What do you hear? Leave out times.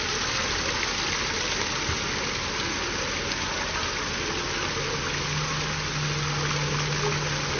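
Steady rushing noise like running water.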